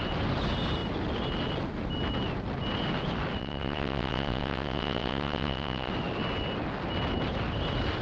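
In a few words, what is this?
wind noise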